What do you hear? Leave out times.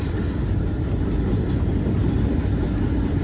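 Vintage New York City subway train running along the track, heard from aboard the car: a steady rumble of wheels on rail that grows gradually louder.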